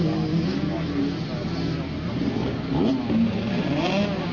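Racing engine running at a fairly steady pitch, then revving up and down in quick swells over the last couple of seconds.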